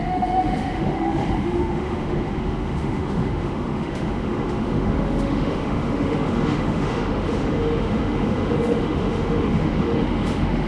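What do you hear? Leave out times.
Class 378 Electrostar electric train heard from inside, with a steady rumble.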